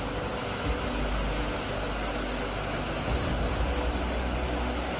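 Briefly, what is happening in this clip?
Floodwater rushing over a weir and gushing through open dam spillway gates: a steady, heavy noise of churning water.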